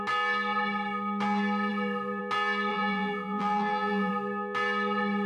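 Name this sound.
church bell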